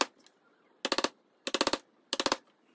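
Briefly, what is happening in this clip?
Steel chisel struck with a mallet, chopping a mortise in pine.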